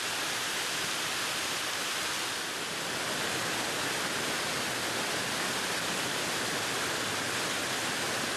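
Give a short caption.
Water pouring over stepped stone ledges of a small waterfall, a steady splashing rush.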